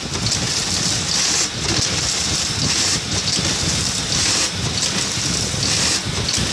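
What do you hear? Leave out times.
Vertical form-fill-seal packing machine running as it bags caramel-coated popcorn: a steady mechanical clatter and rumble.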